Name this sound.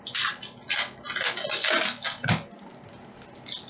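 foil wrapper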